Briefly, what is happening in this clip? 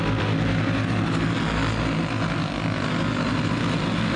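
A pack of Clone-class dirt oval racing karts running at race speed. Their small single-cylinder four-stroke engines blend into one steady multi-engine drone that swells a little a few times as the pack comes around.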